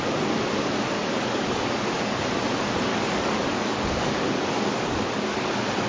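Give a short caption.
Water rushing steadily down a water slide's run-out channel, an even hiss that does not change.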